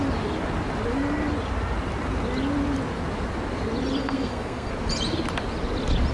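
Domestic pigeon cooing: a low coo that rises and falls, repeated about every second and a half. A few high bird chirps come near the end.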